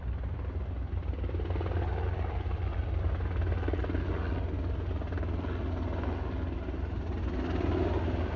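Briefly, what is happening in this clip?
Aircraft flying overhead.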